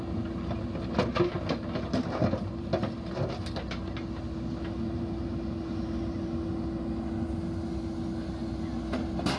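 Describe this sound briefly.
JCB 3DX backhoe loader's diesel engine running steadily under hydraulic load.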